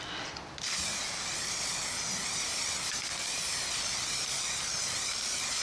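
Aerosol spray can of grey primer spraying in one continuous hiss of about five seconds, starting about a second in and cutting off near the end.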